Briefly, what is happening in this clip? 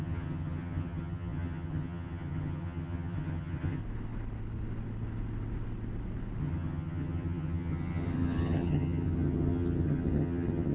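Steady drone of a 2023 Honda Gold Wing's flat-six engine, with wind and road noise, cruising at highway speed and heard from the rider's seat.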